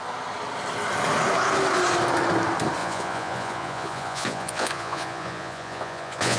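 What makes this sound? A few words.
vehicle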